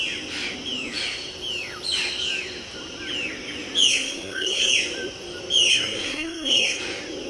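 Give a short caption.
Tropical forest birds calling.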